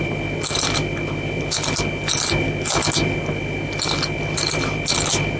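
Layers of a 7x7 plastic speed cube being turned by hand: a string of short, faint plastic clicks and clacks at an uneven pace of one or two a second as slices and faces are moved.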